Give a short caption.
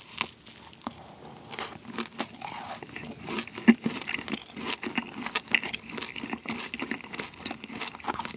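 Close-miked biting and chewing of a thick cream-filled macaron (a ttungkaron, banana-milk flavour): the crisp shell crunches between the teeth amid continuous irregular mouth clicks.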